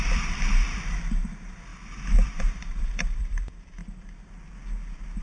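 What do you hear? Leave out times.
Wind rushing over the camera microphone and mountain bike tyres rolling over a dry dirt trail at speed.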